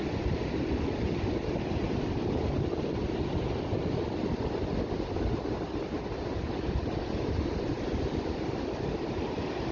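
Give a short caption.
A motorboat under way: a steady running noise of the engine mixed with water rushing along the hull.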